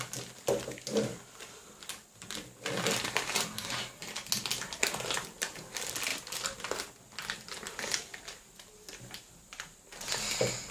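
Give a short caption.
Thin clear plastic toy wrapper crinkling and rustling, on and off, as a small child's hands pull and twist at it, trying to tear it open.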